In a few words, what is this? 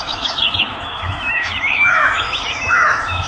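bird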